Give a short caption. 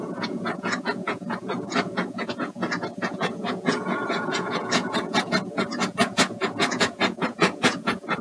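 Bristle brush dabbing and scrubbing oil paint onto a canvas.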